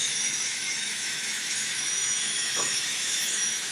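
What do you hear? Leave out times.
Sound decoder in an N scale Union Pacific GTEL gas-turbine locomotive model playing a steady turbine whine and hiss through its small speaker as the model runs.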